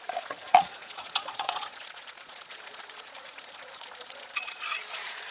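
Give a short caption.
Egg curry bubbling and sizzling in a metal pot.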